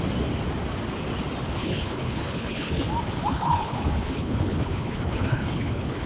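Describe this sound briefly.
Rainforest thunderstorm ambience.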